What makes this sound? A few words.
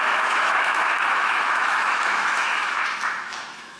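applause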